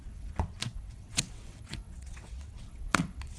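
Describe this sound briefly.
Fingers poking, pinching and pressing thick pink slime, giving sharp irregular pops and clicks as air pockets burst.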